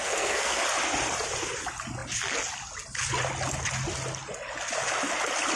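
Small waves lapping and washing over a pebbly shoreline, the splashing swelling and fading every couple of seconds.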